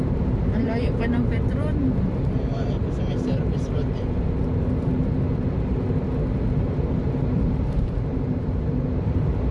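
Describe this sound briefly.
Steady road and engine noise heard from inside a car's cabin while it drives at highway speed: a constant low drone with a faint hum, and a few light clicks.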